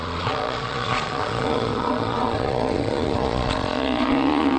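Small engine running steadily, its pitch rising and falling a little, over road and wind noise.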